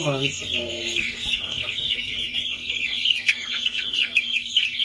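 A flock of young gamefowl chicks peeping nonstop, many short high chirps overlapping, most of them falling in pitch.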